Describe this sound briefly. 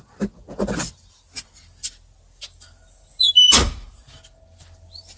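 Metal clanks and scrapes from hand tools on a skid steer's hydraulic hose fittings while a loose fitting is tightened.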